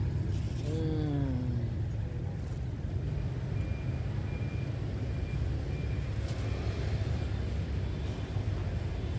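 Steady low rumble of a motorbike engine idling amid street traffic, with faint, short high beeps repeating in the middle.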